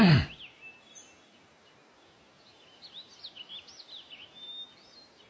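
A short, loud sound with a falling pitch just after the start, then faint birds chirping a few times in the background.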